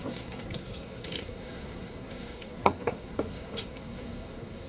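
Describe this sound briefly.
Hands handling tools on a workbench.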